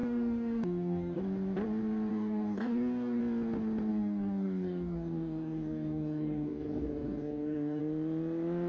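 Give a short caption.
Yamaha YZF-R6 inline-four engine with an SC Project exhaust, under way and heard from the rider's seat. The revs climb and drop again and again through gear changes.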